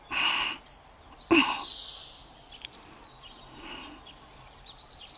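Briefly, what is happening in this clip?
A man drinking from a folded palm-leaf cup in several loud gulps and slurps.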